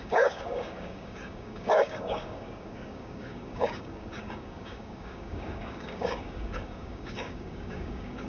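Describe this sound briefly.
A large dog barking in pairs.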